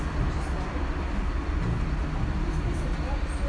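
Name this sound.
bus engine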